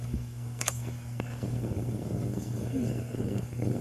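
Handling noise of a plastic clip-on lens being fitted onto a tablet's edge: rubbing and rustling, with a sharp click about a second in and a louder one near the end, over a steady low hum.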